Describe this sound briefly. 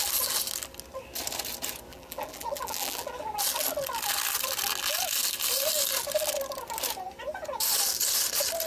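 Thin plastic parts bag of Lego pieces crinkling as it is torn open and emptied, in bursts with short pauses.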